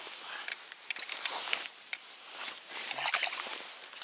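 Irregular rustling and handling noises with scattered sharp clicks, busiest in two stretches, one around one and a half seconds in and one around three seconds in, with a single sharp click near the end.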